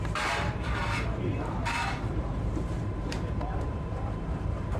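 Mechanics working on a rally car: two short hissing bursts in the first two seconds, then light clinks and knocks over low background noise.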